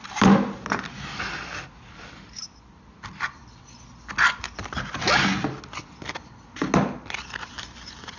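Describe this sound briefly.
Tools and the wooden handle handled on a cutting mat.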